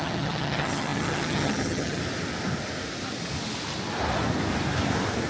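Sea waves washing onto the beach, with wind buffeting the microphone; the wash swells louder a little past the middle.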